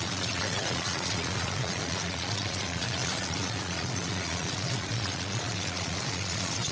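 Chicken and potato curry bubbling steadily in a large aluminium pot, the biryani's salan cooking down to nearly ready, over a steady low hum.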